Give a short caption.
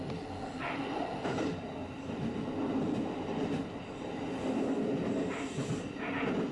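Kintetsu Urban Liner Next limited express heard from on board while running at speed: a steady rumble with irregular clacks of the wheels over rail joints and points.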